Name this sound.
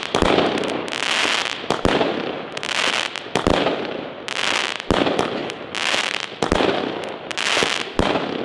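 fireworks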